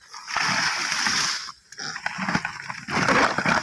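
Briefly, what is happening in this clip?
Water splashing and wet grass swishing as a plastic eel trap is pulled from the waterlogged grass, in two long noisy spells.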